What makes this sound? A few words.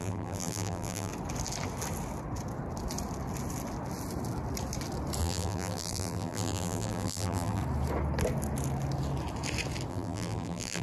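bicycle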